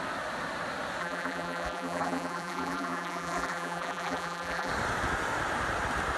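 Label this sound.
steam jet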